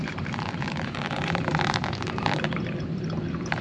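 Hot water poured in a stream from a stainless kettle onto coffee grounds in a paper pour-over filter, trickling and splashing, a little heavier in the middle: the main pour after the bloom.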